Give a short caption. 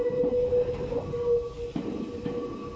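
Red Meitetsu electric train crawling out of the depot over curved turnouts, its wheels squealing in a long, steady, high-pitched tone over the running rumble, with clicks over the rail joints.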